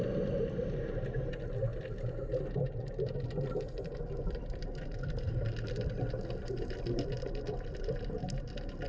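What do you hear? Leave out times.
Underwater sound picked up through a GoPro housing on a scuba dive: a steady muffled noise.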